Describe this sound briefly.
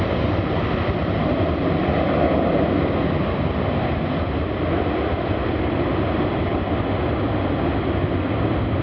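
Jet roar of a Boeing E-3A AWACS's four TF33 turbofan engines at takeoff power, a steady rushing noise that slowly fades as the aircraft climbs away.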